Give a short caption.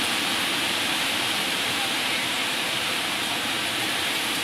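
Heavy hurricane rain pouring down in a steady hiss.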